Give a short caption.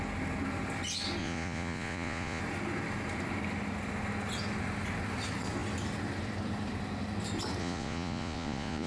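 Lovebirds giving a handful of short, high chirps, spread unevenly through the stretch, over a steady low hum.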